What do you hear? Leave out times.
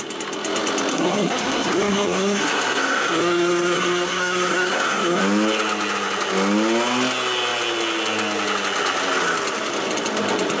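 Motobécane AV7 two-stroke moped engine with a 65 cc kit, running on the stand after its breaker-point ignition has been retimed, and running well. The throttle is blipped.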